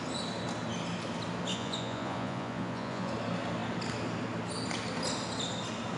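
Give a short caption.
Badminton play: court shoes squeaking in many short chirps on the court floor as players move, with sharp ticks of racket strikes on the shuttlecock. A steady low hum runs underneath.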